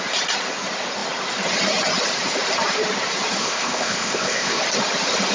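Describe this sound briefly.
Steady rush of heavy typhoon rain and wind.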